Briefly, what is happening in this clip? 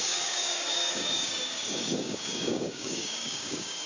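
Overlander Extra 260 radio-controlled model plane's motor and propeller at full throttle for take-off, a steady drone with a high whine.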